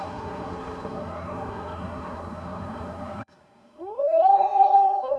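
Common loon giving a wail: a long, loud, mournful call that glides up, steps to a higher held note, then steps back down, starting about four seconds in. Before it, a steady background hiss cuts off abruptly.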